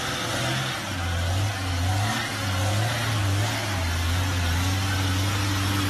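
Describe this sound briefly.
Turbocharged Toyota 4x4's engine revving hard in repeated bursts under load in deep mud, the pitch jumping up and down as the throttle is worked.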